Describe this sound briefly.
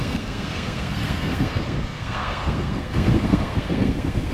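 Airbus A320-214's twin CFM56 turbofan engines at takeoff thrust during the takeoff roll and climb-out.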